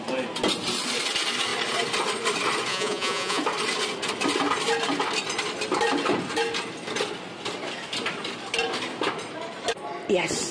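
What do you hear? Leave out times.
Coinstar coin-counting machine taking in and counting a batch of 50p coins.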